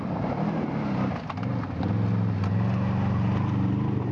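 ATV engine running at low revs under load as the quad crawls up a steep, root-strewn slope. Its pitch wavers for the first two seconds, then holds steady. A few sharp cracks of wood come about one and a half seconds in.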